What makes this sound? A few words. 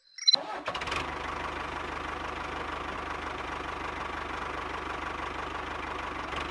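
tractor engine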